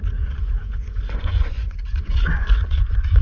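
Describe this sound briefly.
Wind buffeting the action camera's microphone in a heavy low rumble, over the scraping hiss of gliding fast across smooth black ice under a Kitewing sail, swelling in scrapes a few times.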